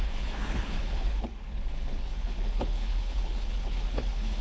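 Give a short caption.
Heavy rain pattering on a car's roof and windshield in a constant stream of sharp ticks, over a steady low rumble of the car driving on the wet road.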